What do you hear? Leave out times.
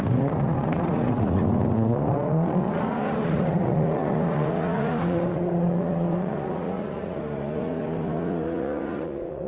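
Turbocharged Subaru Impreza WRX GC8 with a fully built EJ20 flat-four and a GTX3076R turbo, accelerating hard several times, its engine note climbing through the gears with loud turbo and wastegate hiss.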